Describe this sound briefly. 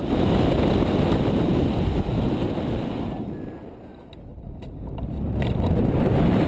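Wind rushing over the hang glider's camera microphone during launch and the first moments of flight.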